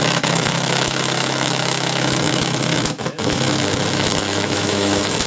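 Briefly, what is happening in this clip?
High-voltage arc from a microwave-oven transformer and resonator, at about 4 kV, burning through a faulty string of LED Christmas lights.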